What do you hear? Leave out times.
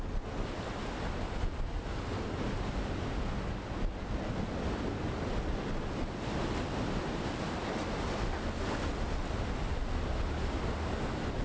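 Rough, choppy sea water splashing and churning, with strong wind buffeting the microphone in a fluctuating low rumble.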